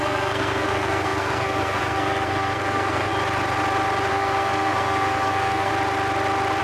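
Fire engine running steadily at the scene, most likely powering its pump: an unbroken engine drone with a constant whine over it.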